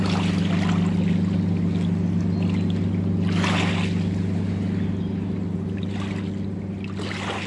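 Steady low drone of a river barge's engine, with water lapping and splashing in short washes every few seconds; the sound slowly fades out in the last few seconds.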